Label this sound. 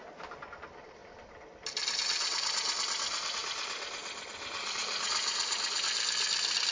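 wood lathe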